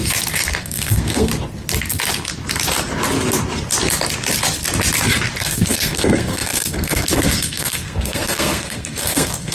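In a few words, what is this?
foil wrapper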